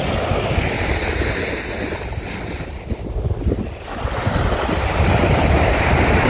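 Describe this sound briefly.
Small waves breaking and washing up a sand beach, with wind rumbling on the microphone.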